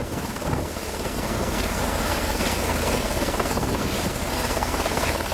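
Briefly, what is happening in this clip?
Coast Guard Sikorsky MH-60T Jayhawk helicopter hovering close by: loud, steady rotor and turbine engine noise.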